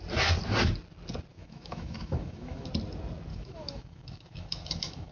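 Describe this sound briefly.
Small parts of a pneumatic nail gun clicking, tapping and scraping as it is reassembled by hand after cleaning. The handling noise comes in irregular bursts.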